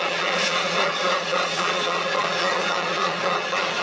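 Steam train running, with a steady rhythmic beat several times a second over a constant hiss.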